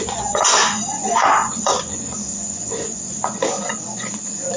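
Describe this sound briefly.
Metal fork clinking and scraping against a glass bowl in short, irregular clicks while someone eats, over a steady high-pitched drone.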